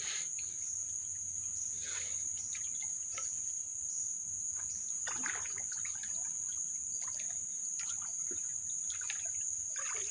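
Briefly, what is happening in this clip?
Steady, high-pitched drone of insects, crickets or cicadas in chorus, with soft splashes and drips at irregular intervals as a wooden canoe paddle dips into the water.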